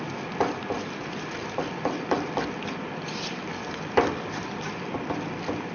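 Wire whisk stirring thick biscuit-and-milk batter in a stainless steel bowl: soft scraping with irregular clicks of the whisk against the metal, the loudest about four seconds in.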